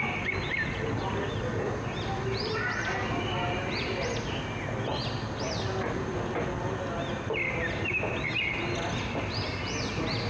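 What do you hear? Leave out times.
Small birds chirping.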